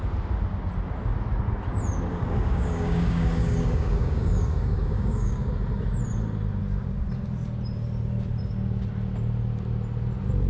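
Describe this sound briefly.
Road traffic: a steady rumble of cars and engines, with vehicles swelling louder as they pass.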